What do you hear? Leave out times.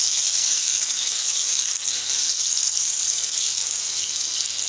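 Masala-coated mullet pieces sizzling in hot oil in a pan as they are laid in one by one for shallow frying.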